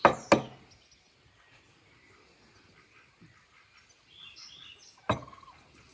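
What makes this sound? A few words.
turkey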